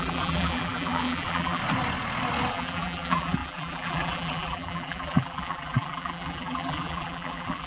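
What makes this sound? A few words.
tractor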